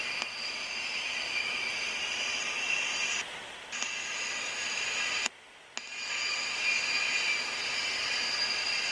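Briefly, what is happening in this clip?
Intermodal freight train rolling through a grade crossing, its wheels squealing with steady high-pitched tones over the rumble of the cars. The sound cuts out briefly several times.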